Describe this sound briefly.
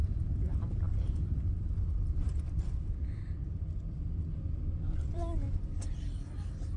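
Steady low rumble of a moving bus, engine and road noise heard from inside the passenger cabin.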